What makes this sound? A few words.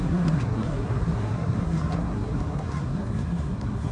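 car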